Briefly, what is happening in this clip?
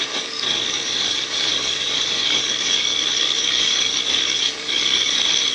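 A PM-25MV benchtop milling machine's spindle running with a steady hum while the cutter takes passes along an angled face of the workpiece.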